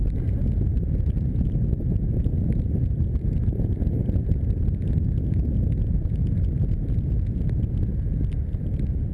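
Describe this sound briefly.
Wind noise buffeting the microphone of a bicycle-mounted camera, with tyres hissing on a wet road.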